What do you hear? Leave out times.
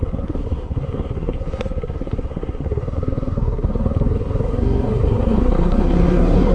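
KTM 390 Duke single-cylinder engine pulling away and accelerating through the gears.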